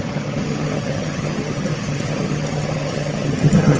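Steady mechanical room hum, like a running fan, with a few faint light clicks. A short low sound rises just before the end.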